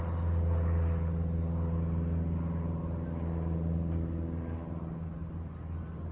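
Single-engine piston light aircraft, a Piper PA-28 Cherokee, running at full takeoff power: a steady, even drone of engine and propeller through the takeoff roll and lift-off, slowly getting fainter toward the end as it climbs away.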